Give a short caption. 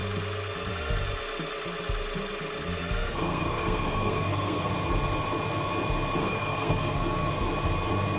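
Stand mixer running steadily with its wire whip beating egg whites and sugar toward soft peaks for meringue, a constant motor whine.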